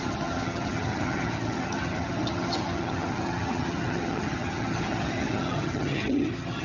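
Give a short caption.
Spoonfuls of batter deep-frying in hot oil in a kadai: a steady sizzle and bubbling, with a low hum underneath.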